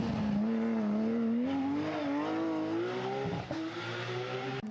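Porsche 911 GT3 rally car's flat-six engine accelerating hard out of a hairpin, its pitch climbing steadily, dipping briefly at a gearshift about three and a half seconds in, then climbing again. Near the end it cuts off abruptly to a steadier engine note from another car.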